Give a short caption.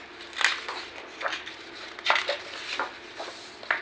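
Pages of a large hardcover picture book being turned by hand, a run of paper rustles, flaps and light slaps as each sheet is lifted, swung over and pressed flat.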